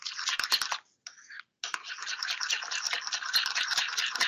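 A whisk scraping rapidly round a small bowl as homemade chocolate is mixed with vanilla paste, a fast scratchy rasping with a short pause about a second in.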